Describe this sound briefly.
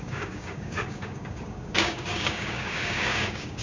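Cardboard-framed furnace filters sliding into the slots of a wooden box, their frames scraping against the wood in several strokes.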